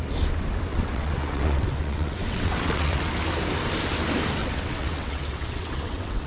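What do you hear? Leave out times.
Wind buffeting the microphone over the sea's surf.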